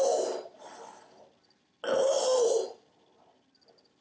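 A man breathing out hard close to the microphone: two loud, breathy exhalations about two seconds apart, the first followed by a softer one.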